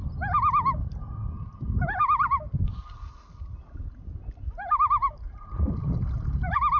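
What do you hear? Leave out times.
Common loon calling.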